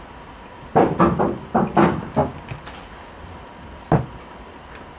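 Handling knocks on a table as a glass jar is packed with apricot halves: a quick run of clunks and knocks about a second in, then a single sharp knock a little after four seconds as a cup or jar is set down.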